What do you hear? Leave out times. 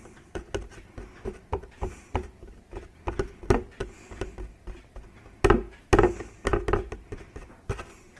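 Close-miked fingers tapping a paper plate.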